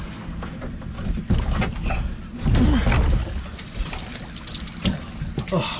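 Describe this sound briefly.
Wind rumbling on the microphone aboard a small open motorboat, with scattered knocks and rattles as crab pots are hauled and handled over the side.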